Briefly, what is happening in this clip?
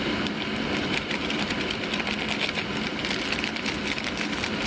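Crinkling and rustling of a foil soup packet being torn open and emptied into a cup.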